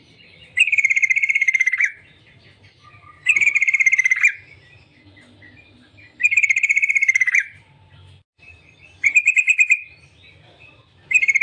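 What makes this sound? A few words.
bulbul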